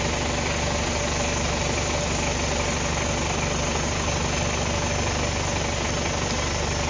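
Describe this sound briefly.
Safari vehicle's engine idling steadily, a continuous low hum.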